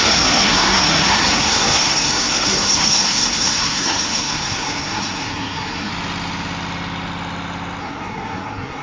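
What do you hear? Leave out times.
Wood-Mizer LT15 bandsaw mill sawing a pine log.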